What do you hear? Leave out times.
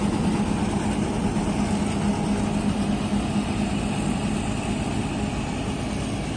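New Holland TC5070 combine harvester running with its wheat header in alfalfa: a loud, steady drone of diesel engine and machinery, with an unbroken hum.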